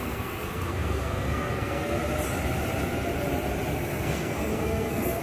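Electric passenger train running at a station platform: a steady low rumble with a motor whine of several tones rising slowly in pitch.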